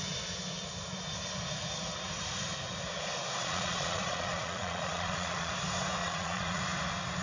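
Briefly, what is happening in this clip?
Airbus A320's twin CFM56 turbofan engines running as the airliner taxis along the runway.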